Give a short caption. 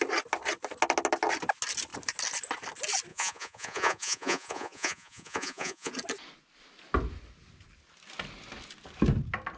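A stiff broom sweeping dung and straw along a concrete barn floor in quick, repeated strokes.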